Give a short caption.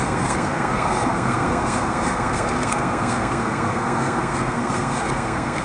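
Pencil drawing on sketchbook paper.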